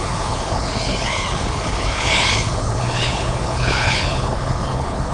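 FPV racing quadcopter motors whining in several short swoops of pitch that rise and fall as the throttle changes.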